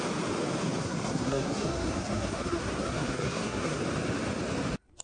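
Sea surf washing and breaking on rocks and sand, a steady rushing noise that cuts off suddenly near the end.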